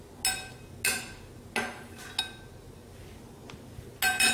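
Metal spoon clinking against a ceramic bowl while working avocado: about six short ringing clinks, the last two close together near the end.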